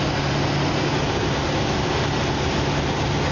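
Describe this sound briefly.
Cessna 172's piston engine and propeller running steadily in flight, heard from inside the cabin.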